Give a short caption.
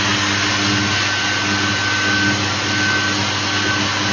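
Handheld hair dryer running steadily, blowing air with a low motor hum and a thin high whine over the rush of air.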